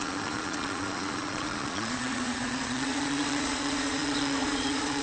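Small motor of a homemade radio-controlled boat running with a steady whine; its pitch dips slightly about two seconds in and rises again a second later, as the throttle changes.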